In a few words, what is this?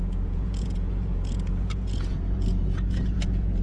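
ratchet wrench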